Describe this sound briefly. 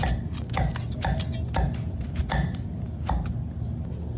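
Knife chopping on a cutting board.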